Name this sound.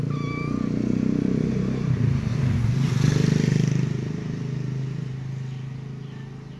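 vehicle engine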